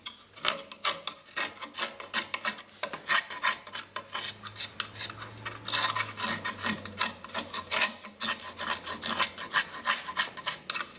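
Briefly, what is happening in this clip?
Narrow-tipped Japanese carving knife (kuri kogatana) paring and scraping the edges of a wooden cup's handle: a long run of quick, dry, scratchy cutting strokes.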